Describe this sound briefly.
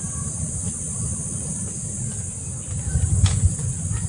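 Steady high-pitched drone of insects over a low rumble, with a few faint clicks.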